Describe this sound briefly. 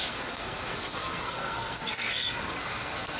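Many small songbirds chirping and calling from the trees, their short high chirps overlapping throughout.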